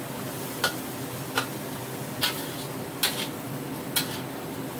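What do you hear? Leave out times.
Metal spatula scraping and clicking against a wok as squid, pork and vegetables are stir-fried.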